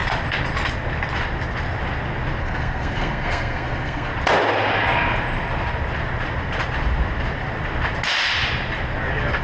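Two gunshots about four seconds apart, each ringing briefly off the walls of an indoor shooting range, over a steady low hum.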